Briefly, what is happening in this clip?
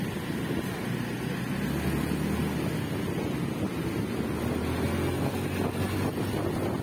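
Steady rumble of a vehicle moving through traffic, with wind buffeting the microphone.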